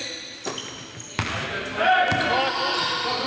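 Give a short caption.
Basketball game on a hardwood gym floor.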